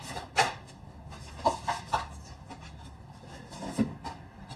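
Tarot cards being drawn from a deck and laid onto a table. Two sharp card snaps come in the first second, followed by a few fainter taps and slides of card on card.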